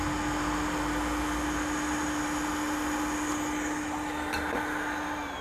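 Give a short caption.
Hot air rework station blowing to soften a label's adhesive on a laptop motherboard's RAM slot.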